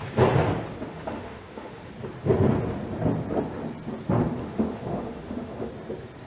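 Thunderstorm: three rolling thunderclaps about two seconds apart, each dying away, over steady rain.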